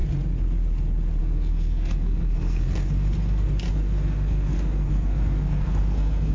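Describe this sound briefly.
Steady low rumble of a car in motion, with a few faint clicks.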